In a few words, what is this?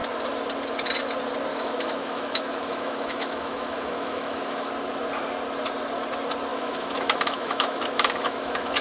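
mounting bracket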